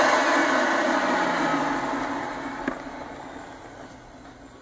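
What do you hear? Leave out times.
Rug Doctor X3 carpet cleaner running loud and steady, being tested on the carpet setting after a pump replacement.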